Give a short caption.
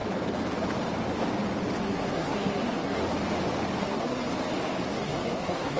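Sikorsky S-92 helicopter's twin turboshaft engines and main rotor running at high power as it lifts off and climbs away: a loud, steady rotor and engine noise with a thin high whine above it.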